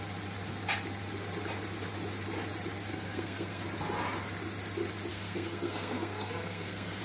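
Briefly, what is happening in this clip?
Thick lentil dhal bubbling at a near boil in a pan on a gas hob, over a steady low hum, with a few sharp clicks.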